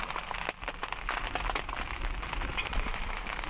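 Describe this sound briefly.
Steady rain pattering, with many scattered sharper drop hits.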